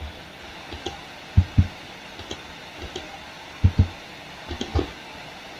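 Scattered clicks of a computer mouse and keyboard, soft and spaced out, with two pairs of slightly louder taps about one and a half and three and a half seconds in.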